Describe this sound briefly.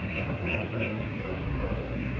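Adult southern lapwings calling to their chick trapped in a storm drain.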